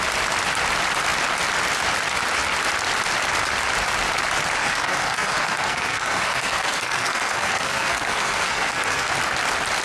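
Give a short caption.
Large audience applauding: dense, even clapping in a reverberant concert hall.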